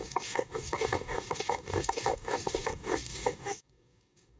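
Stone roller (nora) knocking and grinding garlic on a flat stone grinding slab (sil), in quick rhythmic strokes about three to four a second, cutting off suddenly near the end.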